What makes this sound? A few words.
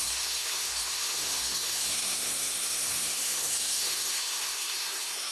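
angle grinder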